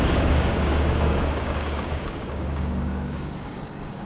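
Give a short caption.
Car engine and road noise heard from inside the car as it drives off.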